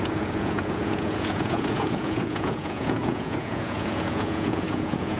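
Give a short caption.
Fishing boat's deck machinery running with a steady hum, with wind buffeting the microphone and a few scattered knocks from net handling.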